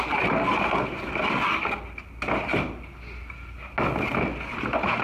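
Cardboard and packing paper rustling and crackling as a hand digs through a rifle's shipping box, with one sharp knock about three and a half seconds in as the wooden-stocked rifle is set down in the box.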